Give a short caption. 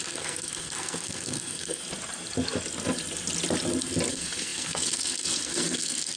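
Kitchen tap running into a stainless steel sink as fresh chicken eggs are rinsed and rubbed by hand under it, with light clicks and knocks as the eggs are handled.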